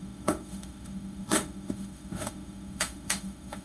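A plastic spice shaker being handled: its cap taken off and the bottle tipped, giving six or so short, sharp clicks and taps, the loudest about a second in.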